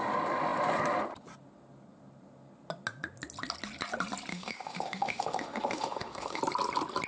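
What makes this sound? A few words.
liquid pouring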